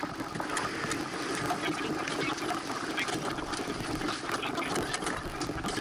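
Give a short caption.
Steady rush of wind and water past a small racing sailboat under way at about five miles an hour, picked up by a deck-mounted action camera's microphone.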